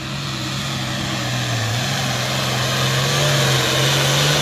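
Hot farm class diesel pulling tractor, an International Harvester, at full throttle dragging the weight sled. It makes a loud, steady engine note under a heavy hiss of exhaust and turbo, growing louder until it cuts off abruptly near the end.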